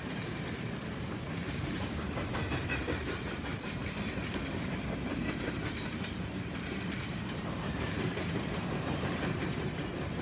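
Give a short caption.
CN freight train: the diesel locomotive's horn blows a long blast, a short one.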